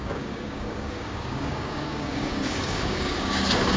Havana, Cuba - Santería drumming
Drumming on 3rd floor of an apartment building, heard from street outside. Zoom H2.
La Habana, Cuba